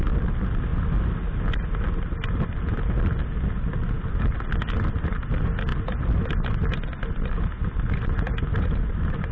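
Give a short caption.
Wind rushing over the microphone of a camera on a Harley-Davidson Sportster at motorway speed, with the motorcycle's V-twin engine running steadily underneath.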